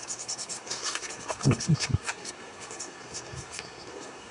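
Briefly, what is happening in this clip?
Irregular clicks, scratches and rustles of hands and a small tool working at a lychee tree's bark and branches.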